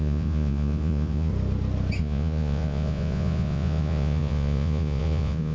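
Turbocharged Nissan KA24DE four-cylinder engine idling steadily on its first run after the turbo build, warming up toward thermostat opening. About five seconds in, its low tone shifts abruptly.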